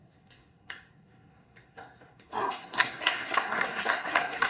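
Audience applause that breaks out a little past halfway through, a dense run of quick claps, after a quiet stretch with a few small taps.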